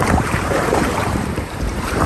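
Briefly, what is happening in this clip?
Small waves lapping and washing on a rocky, pebbly shore, with wind buffeting the microphone.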